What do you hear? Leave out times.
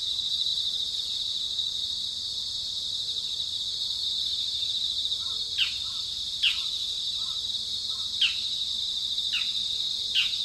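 A steady high insect trill, like crickets.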